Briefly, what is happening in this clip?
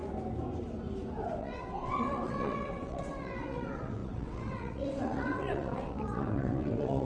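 Children's voices, talking and calling out in the background.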